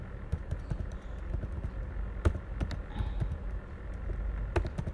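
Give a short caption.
Computer keyboard keys being pressed: scattered, irregular clicks of key-combination shortcuts, over a low background hum.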